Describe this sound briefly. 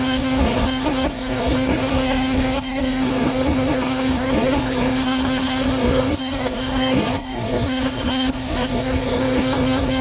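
X-FLOC M99 insulation blowing machine running steadily, blowing loose rock wool through a corrugated hose: a steady rush of air over a constant hum. The level dips briefly a few times.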